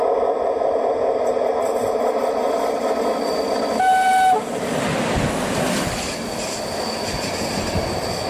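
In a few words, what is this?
train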